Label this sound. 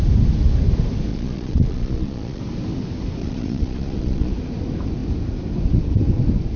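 wind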